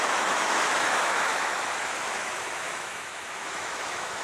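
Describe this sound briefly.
A garden hose spray nozzle spraying water onto the flysheet of a Black Deer Archeos 2 dome tent. The hiss of the spray on the fabric swells and eases several times as the jet is swept over the tent. This is a simulated rain test of the flysheet's seams and zipper.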